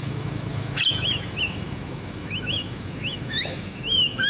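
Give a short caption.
Short rising chirps of mynas scattered throughout, over a steady high-pitched insect drone.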